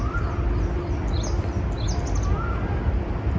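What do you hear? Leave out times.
Wild birds calling in dry scrub.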